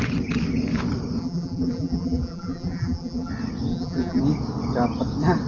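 A Javan myna caught in a mist net giving several short, harsh squawks in the second half, after a few light footsteps in the first second.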